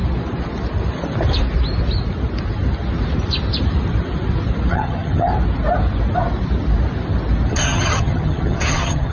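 A mole gives about five short, faint squeaks a little past the middle. Then a cat's paw swats at it in the grass: three short rustling bursts, about a second apart, near the end.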